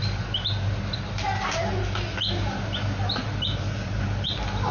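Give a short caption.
Grey junglefowl chicks peeping.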